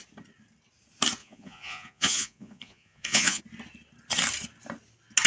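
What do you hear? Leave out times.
Metal spoon mixing boiled diced potatoes in a steel bowl.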